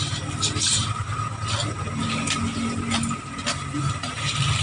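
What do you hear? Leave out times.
Kitchen background noise: a steady low hum with scattered sharp clicks and clinks.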